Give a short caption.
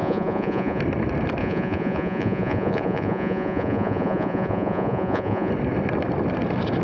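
Steady rush of wind on the microphone of a dogsled moving at about 33 km/h, mixed with the hiss of the sled runners sliding over packed snow, and a few faint clicks.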